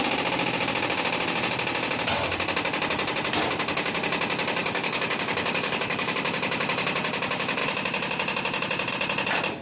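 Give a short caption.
Rolling lift jack, air-operated, pumping with a rapid steady chatter as it raises a heavy Transit van off the lift; it is working at its limit under the weight.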